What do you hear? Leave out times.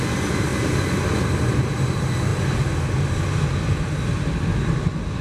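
Boeing 767 freighter's twin jet engines running loud at high power as it rolls down the runway.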